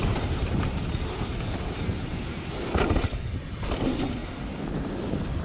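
Mountain bike rolling fast down a dirt singletrack: tyres running on dirt and the bike rattling, with wind on the camera microphone. A louder clatter comes about two and a half seconds in.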